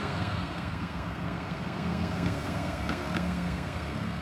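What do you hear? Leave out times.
Small clicks and taps of screwdriver work on a laptop's plastic bottom case.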